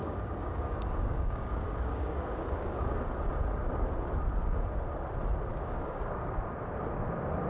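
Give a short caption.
Jet airliner engines running.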